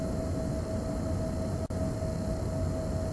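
Steady background hiss with a faint steady hum, cutting out for an instant about one and a half seconds in.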